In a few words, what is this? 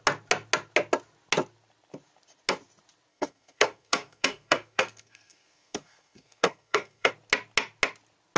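wood chisel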